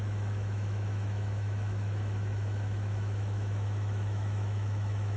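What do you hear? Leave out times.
Steady drone of an aircraft heard from inside the cabin: a strong, constant low hum over an even rushing noise, with no change in pitch or level.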